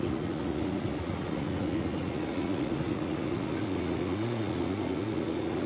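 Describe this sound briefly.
Radio-controlled model timber crane working, its hydraulic pump and motors giving a steady mechanical running noise.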